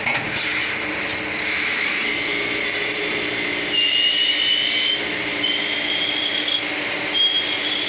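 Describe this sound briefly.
CNC lathe with live tooling running a machining cycle: a steady hum under high motor whines that rise and step in pitch several times as the spindle and live tool speed up and change speed.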